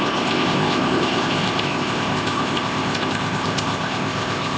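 Tomato-based chicken stew simmering in a frying pan on a gas burner: a steady bubbling hiss.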